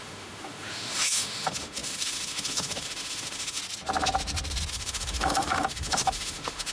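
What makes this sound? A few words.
paintbrush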